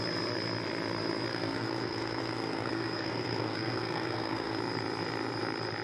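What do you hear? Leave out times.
Avilus heavy-lift multirotor drone in flight, its coaxial rotor pairs on four arms making a steady rotor hum with a constant high-pitched motor whine.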